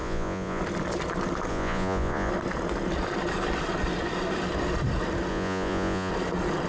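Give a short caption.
ENGWE X24 fat-tyre electric bike riding over rough ground: a steady hum under a rush of tyre and wind noise, with a few sharp knocks and rattles from bumps along the way.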